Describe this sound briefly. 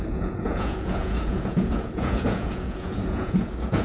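Tram running along its route, heard from inside the car: a steady rumble of wheels on rails with a constant hum and irregular knocks.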